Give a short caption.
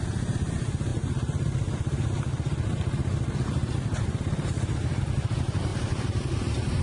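Steady low drone of vehicle engines with road and wind noise, heard from a motorcycle riding close beside a slow-moving heavy-haul truck and lowbed trailer.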